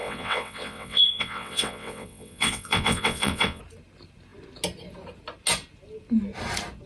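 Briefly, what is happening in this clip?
Close-miked chewing and wet mouth sounds of eating sausage, with the clicks and scrapes of a metal fork in a plastic sauce tub.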